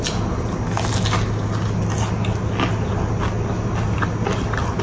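Close-up crunching of a crispy fried egg roll being bitten and chewed: irregular crisp crackles and crunches, over a faint steady low hum.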